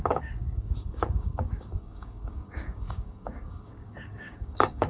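Hands pressing and patting pizza dough flat on a wooden cutting board, with a few scattered light knocks and a quick run of about six about four and a half seconds in, over a steady high-pitched insect drone.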